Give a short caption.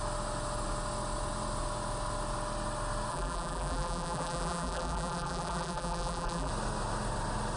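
Light single-engine propeller aircraft's engine and propeller running at full climb power, heard from inside the cockpit as a steady, unbroken drone with a low hum.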